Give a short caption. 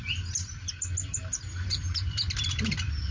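Caged male sunbird (konin) singing in a busy run of rapid high chirps and short whistles that slide up and down.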